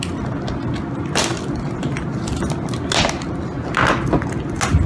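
Small cardboard Funko Mystery Minis blind boxes being handled and opened: a handful of sharp clicks, taps and rustles of cardboard and paper, the loudest about three seconds in.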